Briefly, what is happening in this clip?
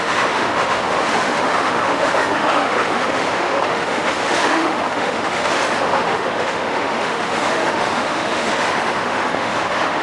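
CSX double-stack intermodal freight train rolling past close by: a steady rush of steel wheels on rail with frequent clicks as the well cars go by.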